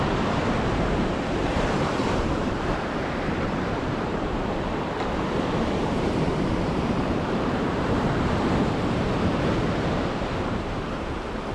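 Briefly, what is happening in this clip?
Ocean surf breaking and washing over a rocky lava shoreline shelf. It is a steady rush of white water that swells and eases as each wave comes in.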